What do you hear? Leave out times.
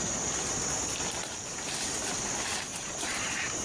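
Leaves and twigs rustling and snapping as someone pushes through dense undergrowth, with scattered sharp cracks.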